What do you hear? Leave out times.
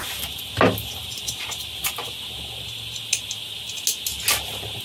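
Light clicks and knocks of a small speaker driver and connector wires being handled on a workbench, over a faint steady hiss and hum.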